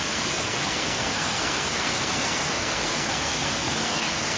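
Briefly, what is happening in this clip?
Steady rushing outdoor background noise, with a few faint, short high bird chirps scattered through it.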